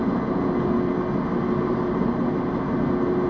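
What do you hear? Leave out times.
Metal-turning lathe running steadily.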